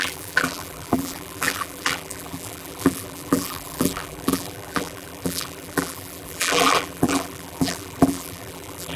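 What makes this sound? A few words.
whisk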